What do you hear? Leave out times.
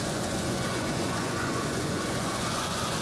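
Single-engine Cessna's piston engine and propeller droning steadily in the cockpit on final approach.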